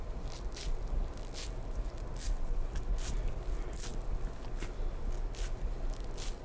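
Cotton square damp with toner water patted repeatedly against the camera, soft squishy taps about one or two a second.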